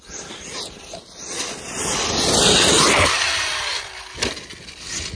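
Brushless electric RC monster truck (Arrma Outcast 8S BLX) accelerating over grass, its motor and tyres growing louder for about a second and a half, then cutting off sharply as it leaves the ground. About a second later comes a single sharp thud as it lands, and it drives on.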